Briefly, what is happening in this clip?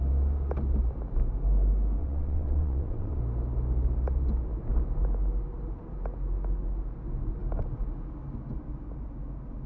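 Car cabin sound while driving in town: low engine and road rumble that swells and eases as the car speeds up and slows, with a few faint light clicks.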